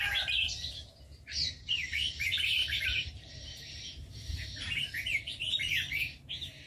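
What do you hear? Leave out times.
Many small aviary birds chirping and twittering together in a dense, continuous chorus of high chirps.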